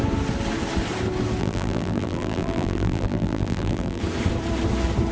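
Steady rush of sea water along the hull of a moving boat, with wind buffeting the microphone and a faint engine hum underneath.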